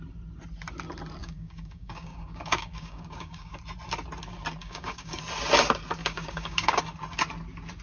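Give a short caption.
Plastic blister and cardboard packaging of a carded action figure being handled, torn and crinkled open by hand.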